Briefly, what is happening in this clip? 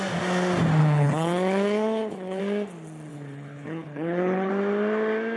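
Rally car engines at high revs as cars drive a snow-covered special stage.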